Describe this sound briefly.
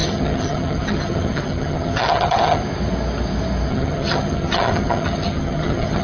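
Wooden spatula stirring chicken feet in a wok, with a few scattered knocks and clatters of the spatula and feet against the pan.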